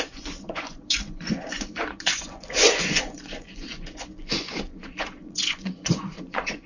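A person chewing food close to the microphone: irregular wet smacks and sticky mouth clicks, with a louder cluster about three seconds in.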